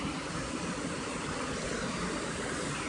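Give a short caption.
Steady rush of a waterfall: falling water pouring onto rocks and into a pool.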